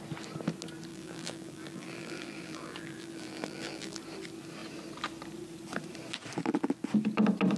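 A faint steady hum with a few scattered small clicks, then a quick run of loud knocks and taps from about six and a half seconds in.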